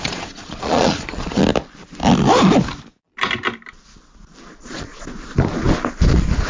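Clothing and fishing kit being packed by hand: fabric rustling, scraping and knocking as a wooden drawer is handled and things are pushed into a fabric holdall. The sound drops out briefly a little before halfway.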